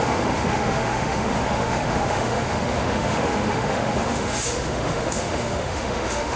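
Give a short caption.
Fire engine's engine running steadily at pump speed to drive its water pump, with the hiss of water spraying from a hose nozzle.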